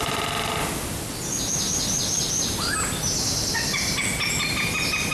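Wild woodland birds calling and singing. A short buzzy rattle comes first, then a run of high repeated notes, then a rhythmic series of repeated notes at about four a second.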